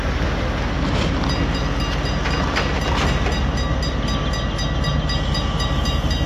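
CRRC Ziyang CDD6A1 diesel-electric locomotive running close by as it rolls slowly past. A steady deep engine throb carries a thin high whine over it.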